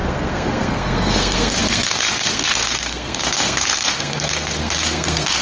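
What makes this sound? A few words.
firework fountain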